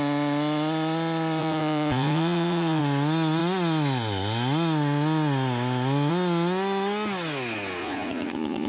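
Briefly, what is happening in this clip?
Gas chainsaw running at full throttle cutting into a log. Its pitch drops each time the chain bites into the wood and climbs back, several times.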